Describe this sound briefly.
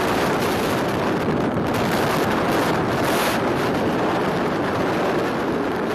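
Steady, loud wind buffeting the microphone of a camera on a motor scooter riding at speed, mixed with the scooter's running and road noise.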